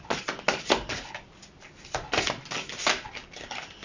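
An oracle card deck being shuffled by hand, the cards slapping and sliding against each other in a quick, irregular run of soft strokes.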